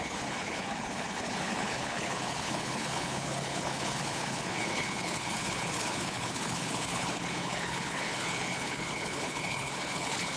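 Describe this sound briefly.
Caterpillar D10N crawler dozer's V12 diesel engine running steadily under load, with thin squeals that rise and fall from its steel track undercarriage.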